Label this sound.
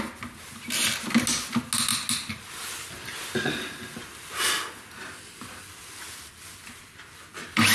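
drill press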